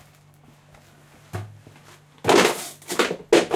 CRUSHING PLASTIC BOTTLES
Plastic bottles being crushed underfoot and placed in recyling bin
crackle, crunch, rustle